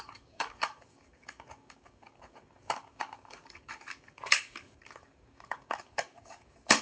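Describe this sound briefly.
A small plastic LOL doll and its tiny accessories being handled by hand: an uneven run of light plastic clicks and snaps with some rustling.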